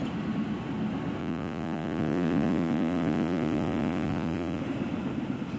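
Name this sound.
train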